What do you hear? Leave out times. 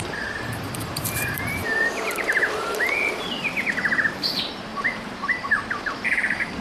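Wild birds chirping and singing throughout, many short calls and trills. A few sharp clicks or knocks stand out over them.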